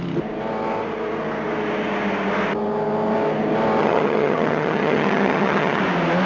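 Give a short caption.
Two cars racing hard, engines revving up and falling back again and again, with repeated tyre squeal as they skid through the corners.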